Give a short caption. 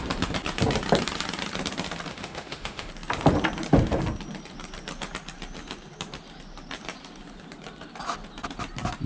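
Pigeons taking off and flying, a fast clatter of wingbeats that comes in long runs.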